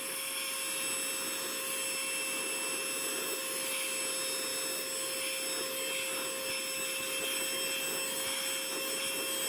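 Cordless handheld car vacuum running with a steady high motor whine and a rush of air. Its crevice nozzle is sucking biscuit crumbs up off a carpet.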